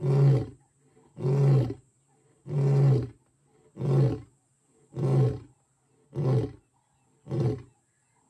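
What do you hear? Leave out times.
Male lion's territorial roaring bout: two long full roars.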